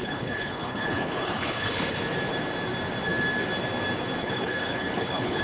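A Toyama Chiho Railway 10030 series electric train standing at the platform with its onboard equipment running. There is a steady hum and a thin, constant high whine.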